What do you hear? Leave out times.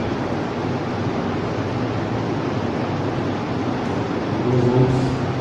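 Steady, even hiss of background recording noise.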